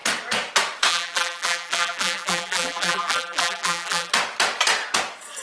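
Oreo cookies being crushed in a zip-top plastic bag on a wooden board: a pounder strikes the bag in steady, even knocks, about four a second, and stops about five seconds in.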